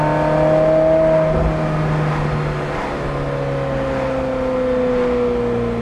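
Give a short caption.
McLaren 720S twin-turbo V8 with a non-valved titanium double X-pipe exhaust and free-flow downpipes, heard from inside the cabin. It cruises with its pitch slowly falling.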